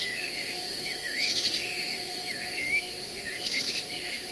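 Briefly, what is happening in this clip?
Crickets chirping.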